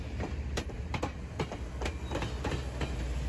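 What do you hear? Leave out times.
Excursion train's railroad cars rolling.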